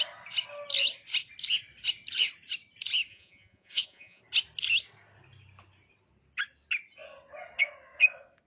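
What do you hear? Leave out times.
Long-tailed shrike (cendet) singing hard: rapid runs of short, sharp, high notes and chattering trills, in long bursts with a few brief breaks.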